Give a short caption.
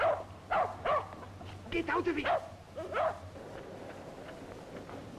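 A dog barking.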